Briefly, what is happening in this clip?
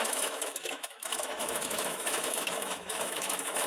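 Hailstones hitting a car's roof and windscreen, heard from inside the car: a dense, continuous clatter of many small impacts.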